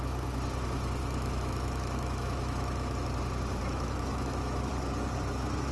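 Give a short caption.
Heavy earthmoving machine's diesel engine running steadily with a deep hum.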